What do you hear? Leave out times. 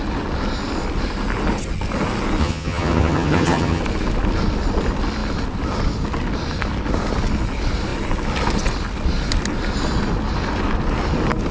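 Steady wind rushing over the microphone of a camera moving fast downhill, with a constant low rumble and no speech.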